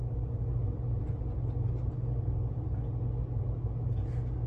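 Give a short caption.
A cotton swab rubbing Bare-Metal Foil down onto a plastic model exhaust, giving faint, intermittent scratching, over a steady low hum.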